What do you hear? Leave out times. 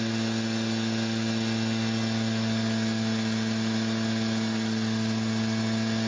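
Electric palm sander running as a homemade paint shaker, vibrating two bottles of acrylic paint clamped in holders on top of it, with a steady, even hum.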